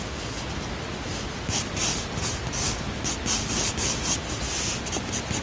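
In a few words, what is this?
pencil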